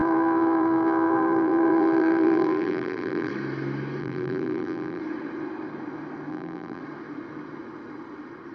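Train horn blowing one long blast that cuts off about two and a half seconds in, followed by a steady rumbling noise that slowly fades.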